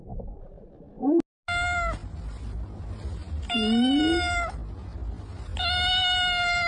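Cat meowing three times, starting about two seconds in and roughly two seconds apart. The middle meow is the longest and loudest.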